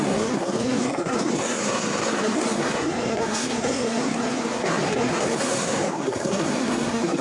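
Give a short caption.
5000-ton hydraulic open-die forging press working hot steel: a loud, steady industrial din with a constant low hum, scattered sharp clanks and brief high squeals.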